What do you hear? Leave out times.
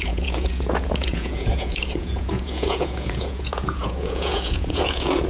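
Close-miked crunching and chewing of crispy fried chicken wings: irregular sharp crackles of the skin breaking as he bites and chews.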